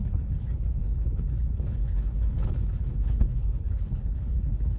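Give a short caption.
Moving vehicle driving along a road: a steady, loud low rumble of engine and road noise.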